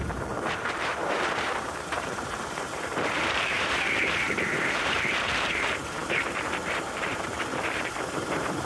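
Motorcycle ride noise: the bike's engine running at road speed under a steady rush of wind, growing brighter for a few seconds in the middle.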